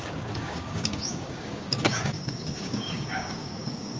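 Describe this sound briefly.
Outdoor ambience.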